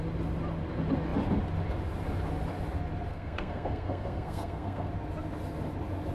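Sotetsu 7000 series electric train running, heard from inside motor car MoHa 7362, which has a Hitachi GTO-VVVF inverter: a steady hum over wheel-and-rail rolling noise. Two sharp clicks come about three and four seconds in.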